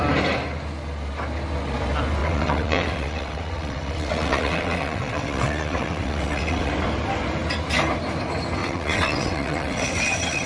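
Heavy diesel machinery running steadily: a crawler excavator and a Caterpillar 966F wheel loader at work, with scattered metallic clanks and knocks and a brief high-pitched squeal near the end.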